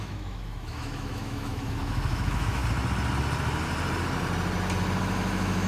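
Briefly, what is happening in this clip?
Tata tipper truck's diesel engine running while its bed is raised to tip a load of soil.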